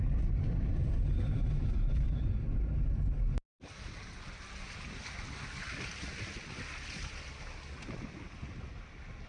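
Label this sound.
car horn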